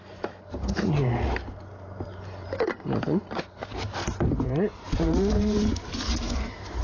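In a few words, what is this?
thermos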